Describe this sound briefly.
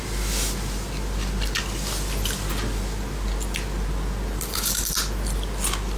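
A person biting and chewing something crunchy close to the microphone, with scattered sharp clicks.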